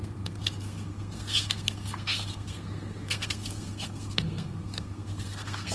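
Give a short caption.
Paper pages of a hardcover book turned by hand: a few soft rustles and flicks of paper.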